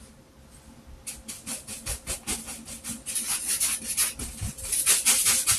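Paintbrush scrubbing on paper in quick, short scratchy strokes, several a second, starting about a second in and thickening toward the end.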